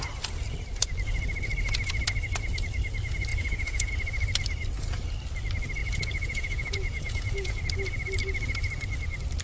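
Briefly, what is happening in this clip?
Bonfire crackling and popping over a steady low rumble of flames.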